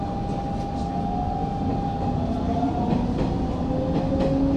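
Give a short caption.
Hanshin 5500 series electric train running, its VVVF inverter and traction motors whining in several tones that glide up and down in pitch over a steady running rumble. There are a few sharp clicks from the wheels along the way.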